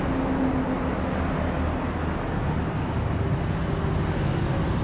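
Street traffic: a steady hum of passing motorbike and car engines, with low engine tones that shift as vehicles go by.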